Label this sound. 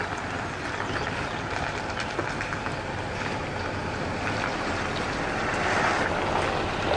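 outdoor ambience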